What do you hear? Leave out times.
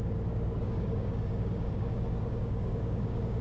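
Scania P410 truck's diesel engine and road noise heard inside the cab while driving, a steady low drone with a faint high whistle.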